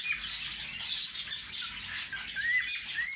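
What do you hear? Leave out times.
White cockatiels in a cage calling.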